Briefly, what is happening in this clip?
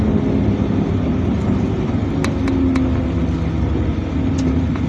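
Heavy truck's diesel engine running under way with a loaded trailer, heard from inside the cab along with road noise.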